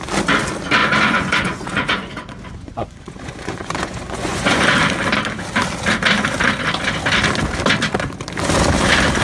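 Kingsford charcoal briquets poured from the bag onto a kettle grill's wire grate, clattering and knocking together in three pours.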